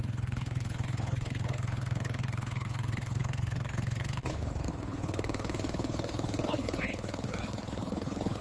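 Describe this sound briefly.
A small engine running steadily at a low, even note.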